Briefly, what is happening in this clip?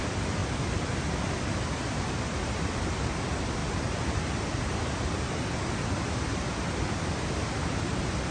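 Sogi Falls in flood after heavy rain: a steady roar of churning floodwater and spray, with no breaks or changes.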